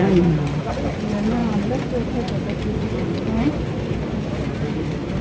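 Indistinct voices of people talking at moderate level over a steady outdoor background, with no words clear.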